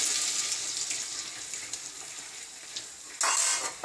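Tamarind water poured into a hot clay pot over vegetables sautéed in oil, the splashing and sizzling fading away over the first two to three seconds. About three and a half seconds in there is a short, sharp clatter, then a few light clinks.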